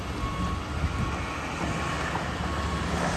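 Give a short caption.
Doosan DX170W-5 wheeled excavator running, its engine and hydraulics working steadily as the boom and arm are moved, with a held whine.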